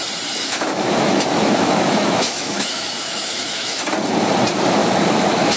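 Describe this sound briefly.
Automatic woven-sack bag-making machine running, its rollers and belts feeding the fabric under a steady loud clatter.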